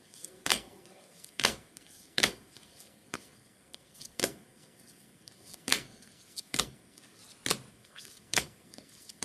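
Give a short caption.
Hard plastic trading card holders clicking against each other as a stack of cased cards is handled one at a time.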